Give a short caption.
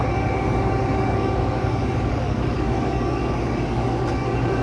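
Steady machine hum with several held tones over a low rumble, unchanging throughout, from powered-up shop machinery.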